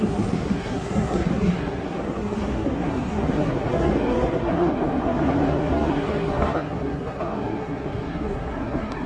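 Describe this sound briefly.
Osaka Metro 400 series train's Hitachi hybrid SiC-VVVF inverter and traction motors pulling away.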